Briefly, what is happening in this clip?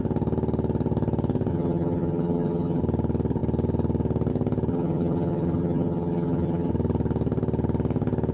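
A mini bike's 212cc single-cylinder four-stroke engine running steadily at idle, just after a cold start with the choke on. This is its first run with the carburetor moved onto a new intake adapter.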